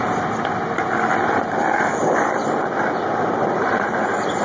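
Steady street vehicle noise with no clear engine note, and a few sharp clicks scattered through.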